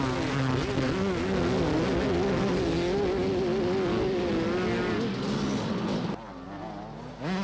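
Two-stroke motocross race bikes revving hard, the engine pitch rising and falling as the riders work the throttle. The sound drops back about six seconds in, then a bike revs up loud again near the end.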